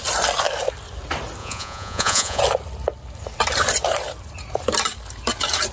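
Metal kitchen utensils clinking and scraping against cookware: irregular sharp knocks mixed with short scraping and rustling sounds.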